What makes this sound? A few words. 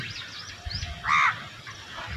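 crow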